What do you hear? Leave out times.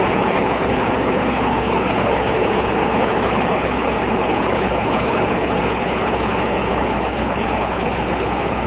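Light airplane's engine and propeller droning steadily, heard from inside the cockpit on a landing approach, with a few faint steady tones over a constant rush of noise.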